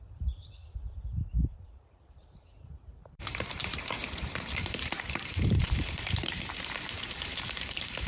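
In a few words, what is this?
frying bacon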